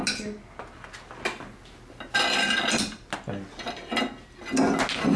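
Serving tongs and cutlery clinking and scraping against dinner plates as steaks are dished out. There are several separate knocks, and a denser, ringing clatter about halfway through.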